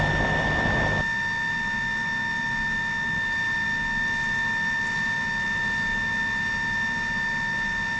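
Helicopter rotor and engine noise that cuts off abruptly about a second in. After it comes a quieter, steady low rumble with a thin, steady high whine.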